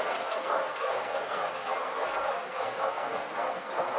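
MTH standard gauge tinplate toy train running on three-rail metal track across a steel truss bridge, with a steady rattling clatter of wheels on rail.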